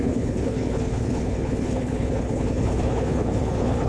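Boat engine running steadily under way: a steady hum over a rapid low pulsing.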